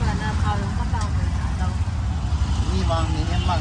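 Auto-rickshaw engine running with a steady low drone while riding in traffic, heard from inside the open passenger cabin.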